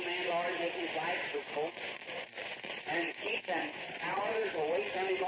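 Speech only: a man praying aloud on an old sermon recording, sounding thin, with no high end.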